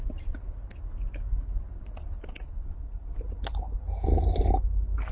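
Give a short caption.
A person chewing and biting a soft baked pastry close to the microphone, with many short wet mouth clicks and smacks. A steady low hum runs underneath.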